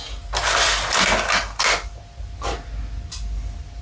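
Clear plastic packaging of a model locomotive clicking and crackling as it is handled. A cluster of sharp clicks comes in the first two seconds, then a few fainter ones.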